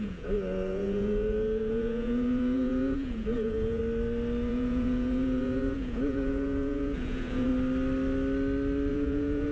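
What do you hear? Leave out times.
Kawasaki Ninja ZX-25R SE's 250 cc four-cylinder engine accelerating through the gears. Its pitch climbs steadily in each gear and dips briefly at each of about four upshifts, over a low rush of wind.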